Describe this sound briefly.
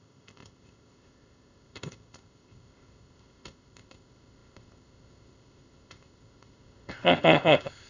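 Sparse light clicks and taps of typing on a phone.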